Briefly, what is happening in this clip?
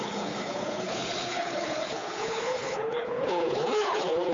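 Formula One car engines running at race speed, their pitch rising and falling as cars pass.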